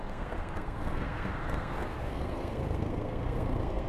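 Motorcycle riding noise: loud, steady wind rush on the microphone with the bike's engine running underneath.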